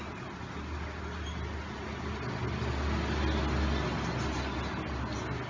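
A low, steady rumble that swells about two and a half to three and a half seconds in, with a faint click near the start.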